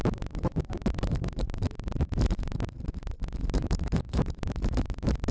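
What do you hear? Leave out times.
Heavy wind buffeting on a bike-mounted camera's microphone at racing speed, a loud, constant rumble full of rapid gusty thumps.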